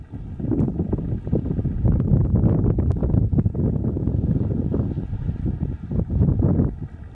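Wind buffeting a camcorder microphone: a steady low rumble with irregular gusts.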